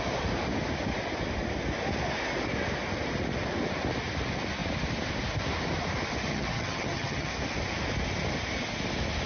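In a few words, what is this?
ocean surf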